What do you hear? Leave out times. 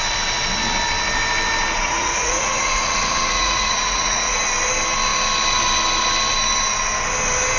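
Cordless drill spinning a foam polishing pad against a scooter's painted front fender, buffing out hairline scratches with polishing compound.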